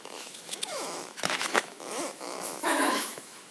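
Small Pomeranian dog whining softly in short sliding glides, then a brief louder rustle near the end.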